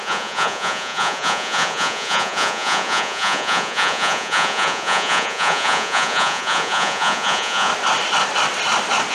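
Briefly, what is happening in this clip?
Steam locomotive working as it approaches, its exhaust beating in a quick, even rhythm with hissing steam. The sound grows steadily louder throughout. The engine is a 1907 Baldwin 0-6-0 tank-style switcher, No. 58.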